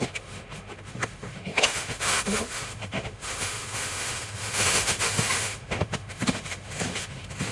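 Thin plastic bag rustling and crinkling in bursts as a cabbage is handled in it, then a knife cutting into the cabbage with a few short sharp strokes near the end.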